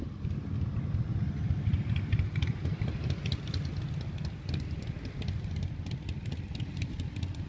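Engine of an amphibious quad bike (quad bike/jet ski) running with a steady low rumble, a little louder one and a half to two and a half seconds in.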